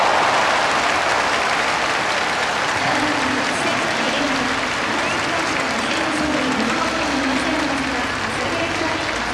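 Stadium crowd applauding a diving defensive play, swelling at the start and then holding steady, with voices faintly underneath.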